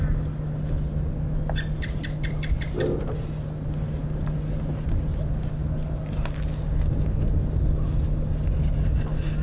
Currumbin Waters QLD, Australia - Drawing sound maps
Under the play field shelter, children shut their eyes and listen to the sounds around them, then interpret the sounds they can hear into sound maps, drawing with pencils on paper. Listen out for the gecko and other sounds too!
Part of a September holiday 'Sounds in Nature' workshop run by Gabrielle Fry, teaching children how to use recording equipment to appreciate and record sounds in familiar surroundings. Recorded using a Rode NTG-2 and Zoom H4N.